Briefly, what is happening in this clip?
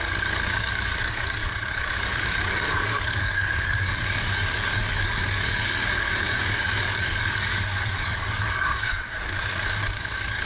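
Racing kart engine running continuously under load through a lap, heard from a camera mounted on the kart.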